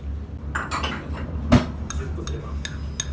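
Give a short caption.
Eating utensils clinking and tapping against a ceramic plate.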